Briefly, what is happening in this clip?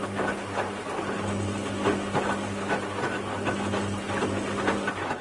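Aldi front-load washing machine turning its drum during the wash stage of a cotton intensive cycle: a steady motor hum with the laundry tumbling.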